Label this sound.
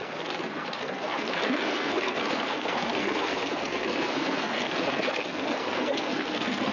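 stream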